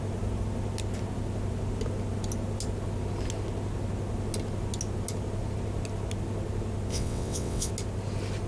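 Sparse, light metallic clicks of 9.5 mm (3/8-inch) steel ball bearings and tweezers as the balls are picked up and set one by one into the greased bearing race of an Emotator rotator's axle, over a faint steady low hum. About a dozen clicks come at irregular intervals, a few in quick clusters.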